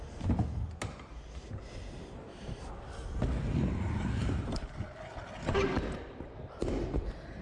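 Stunt scooter rolling over skatepark ramps, its wheels and deck hitting down with a few sharp clacks and thuds.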